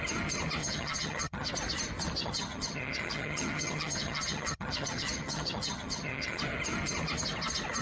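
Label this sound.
bird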